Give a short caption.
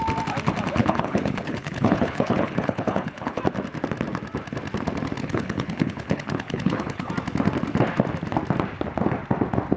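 Several paintball markers firing rapid, continuous streams of shots from both sides: a dense, unbroken rattle of popping that stays loud throughout. This is the heavy firing that opens a point in tournament paintball.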